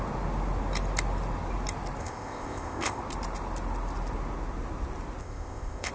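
Common blackbird pecking mealworms from a ceramic dish: sharp, irregular beak taps and clicks on the bowl, some in quick pairs or small clusters, over a steady low background rumble.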